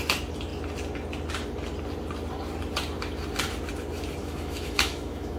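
Plastic packaging on a whole raw chicken being cut and pulled open by hand: scattered small crinkles and clicks, with one sharper click near the end, over a steady low hum.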